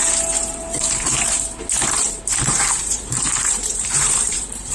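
Hands squishing and turning raw, seasoned chicken pieces in a glass bowl: irregular wet squelches, one every half second to a second.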